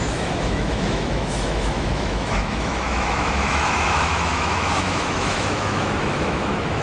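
A New York City subway 4 train running on the elevated steel structure overhead: a steady, loud rumble with a broad swell of wheel-on-rail noise through the middle, over street traffic.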